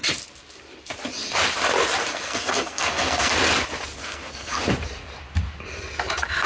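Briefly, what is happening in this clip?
Rummaging while searching for something.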